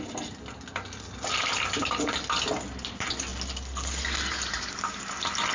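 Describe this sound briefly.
Green chillies deep-frying in hot oil in a steel kadai.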